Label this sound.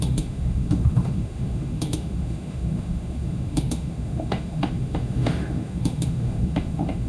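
computer keyboard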